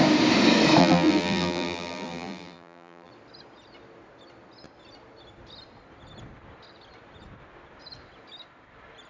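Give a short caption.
Steam train running through a station at close range.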